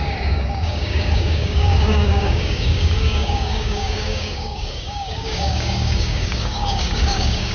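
Outdoor garden ambience: a bird calling in a quick series of short repeated notes, about three a second, over a steady low rumble.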